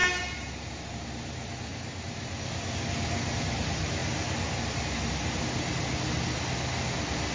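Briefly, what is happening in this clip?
1970 Oldsmobile 442's 455 V8 idling steadily.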